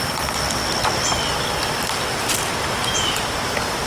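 Outdoor garden background: a steady hiss with a thin, high insect whine throughout, a few light clicks and two short, faint chirps.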